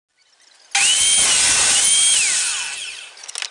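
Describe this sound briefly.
Table saw cutting a maple and resin board on a sled.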